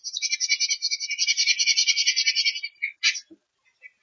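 Rapid back-and-forth strokes of a drawing tool scratching on paper, about eight strokes a second, as a page is shaded in, followed by a single short click near the end.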